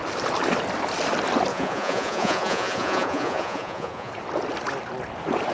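Steady rushing of a shallow, fast-flowing stream running over a gravel riffle.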